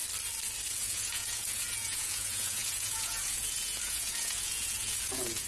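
Pieces of Indian mackerel sizzling steadily as they shallow-fry in a little oil in a nonstick pan. A spoon moves among the pieces to turn them in the second half.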